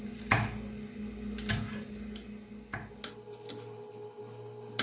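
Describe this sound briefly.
Kitchen knife slicing green chillies on a wooden chopping board: a handful of sharp, irregular taps of the blade on the board, over a steady low hum.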